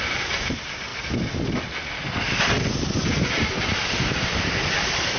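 Steam locomotive on shed hissing steam while a GCR Class 04 2-8-0 creeps forward at walking pace, over a low rumble; the hiss grows louder about two seconds in.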